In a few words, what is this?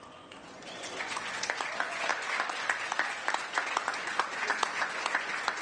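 crowd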